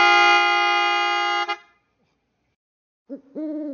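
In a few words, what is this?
car horn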